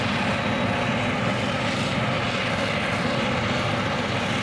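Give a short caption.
A new Claas Jaguar self-propelled forage harvester chopping whole-crop triticale with a Direct Disc 610 header. Its engine and chopping drum run at full load as one loud, steady drone with a whine, while the chopped crop is blown out of the spout into a trailer.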